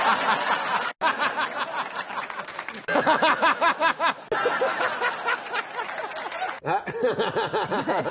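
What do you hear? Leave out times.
A man laughing hard in long runs of quick, pulsing bursts. The laughter breaks off abruptly several times as one laugh is cut straight into the next.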